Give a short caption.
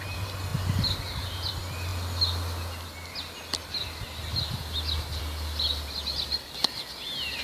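Outdoor birdsong: many small birds chirping and singing in short repeated phrases.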